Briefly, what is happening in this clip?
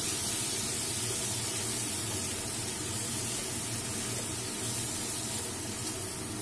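Mixed vegetables frying in hot mustard oil in a kadai as they are stirred: a steady sizzling hiss that slowly dies down.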